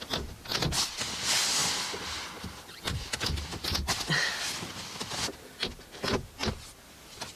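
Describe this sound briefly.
A run of clicks, knocks and thumps as things are handled inside a van.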